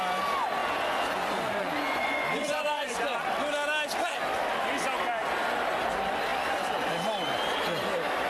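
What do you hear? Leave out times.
Boxing arena crowd noise.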